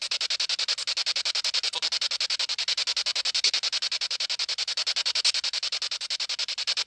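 Steady, rapidly pulsing hiss, about a dozen pulses a second, with no break.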